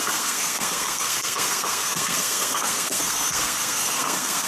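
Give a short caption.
Handling noise from a plastic-coated steel Irector pipe and its plastic joint being fitted together: scattered clicks and rubbing.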